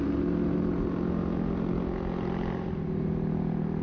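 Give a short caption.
Motorcycle engine running at a steady cruising speed on the open road, over a low rumble of wind and road noise.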